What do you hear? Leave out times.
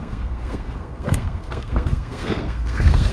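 Footsteps of a person walking across paver stones and stepping into dry leaf litter and mulch.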